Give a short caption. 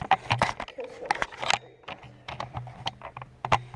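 Many irregular sharp knocks and clicks inside a steel shipping container.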